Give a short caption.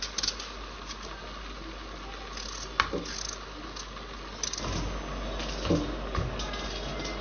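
Raw pumpkin being cut by hand with a small knife: irregular crisp clicks and cracks as the blade splits the firm flesh, with chunks dropping into a steel pot of raw vegetables.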